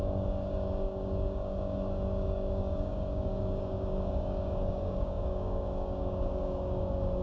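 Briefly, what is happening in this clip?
Honda CB650R's 649 cc inline-four engine running at a steady cruise, its pitch rising a little mid-way and easing back, over a heavy low rumble of wind on the microphone.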